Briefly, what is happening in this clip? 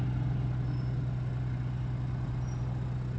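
An engine running steadily with a constant low hum.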